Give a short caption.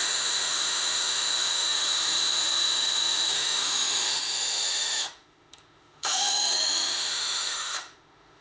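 Cordless drill running in four separate bursts while drilling into plywood.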